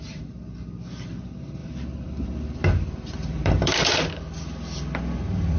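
Handling noise on a wooden cutting table: a sharp knock about three seconds in, then a short, louder clatter and scrape a second later, as a wooden tailor's L-square ruler is moved off the cloth and a measuring tape is taken up.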